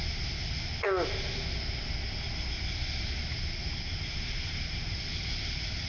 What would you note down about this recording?
A friend and I fought through an hour's worth of briars and brush at night to access this isolated swamp situated in the center of a swamp. This late evening recording was surreal. Here are a few minutes of the 20 minute take. Our beautiful frogs make it work.